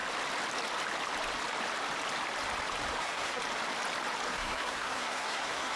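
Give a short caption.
Small mountain brook running over rocks and stones in little cascades: a steady, unbroken rush of flowing water.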